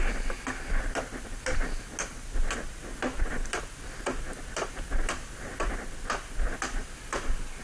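Steady chopping: a sharp knock about twice a second as branch stubs are cut off a wooden pole to leave it smooth.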